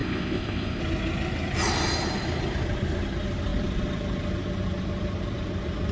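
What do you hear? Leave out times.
Steady low engine drone of a running motor vehicle.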